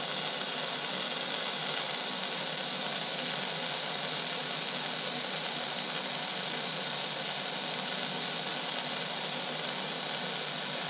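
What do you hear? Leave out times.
Handheld gas soldering torch burning with a steady, even hiss, heating copper shower-valve fittings ahead of soldering.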